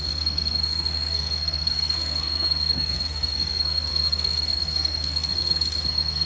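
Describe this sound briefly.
Cicadas droning in one unbroken high-pitched shrill.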